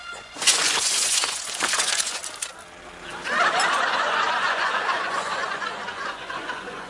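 A car's side window glass smashing: a clattering crash of breaking glass lasting about two seconds. From about three seconds in, studio audience laughter follows.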